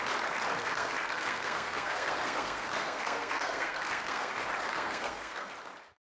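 Audience applauding, a dense patter of many hands clapping, fading out abruptly near the end.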